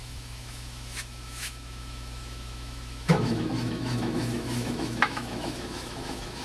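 Hitachi PF110F Super Surfacer humming steadily under power, with a couple of light clicks. About three seconds in, its feed mechanism starts with a sudden clunk and runs on with a louder mechanical rumble and rattle.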